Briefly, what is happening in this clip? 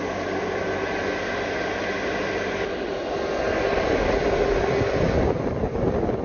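AC Infinity Cloudline T6 six-inch inline duct fan running at its upper speed settings: a steady rush of air with a faint whine.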